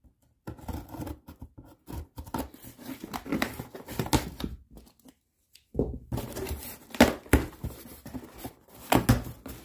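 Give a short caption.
Scissors scraping and cutting through packing tape on a cardboard box, with tape tearing and cardboard flaps being pulled open, in irregular bursts broken by a few short silences.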